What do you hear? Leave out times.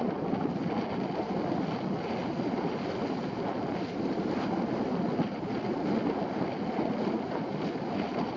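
Steady rush of water and spray along the hulls of a Hobie Tiger F18 catamaran sailing fast in strong wind, mixed with wind buffeting the microphone.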